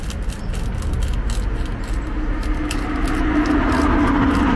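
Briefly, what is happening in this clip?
Spiral rasp tool from a plug-type tyre repair kit being pushed and twisted back and forth in a screw puncture in a camper's tyre tread, widening the hole to take a rubber repair plug: a run of fast, irregular small clicks and scratches.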